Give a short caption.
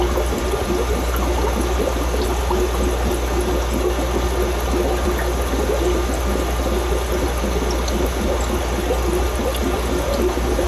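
Steady trickling and splashing of water in an aquarium, with a low hum underneath.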